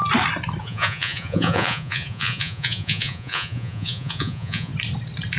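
Campfire of burning sticks crackling, with many sharp irregular snaps and pops.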